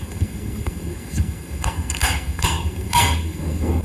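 Metal spoon clinking sharply against a ceramic bowl four times while soaked tamarind pulp is mashed and stirred in water.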